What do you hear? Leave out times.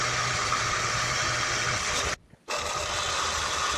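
Vertical band saw cutting steel plate.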